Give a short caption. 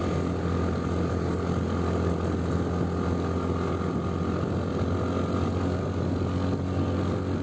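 Motorcycle engine running at a steady cruise with wind rushing over the microphone.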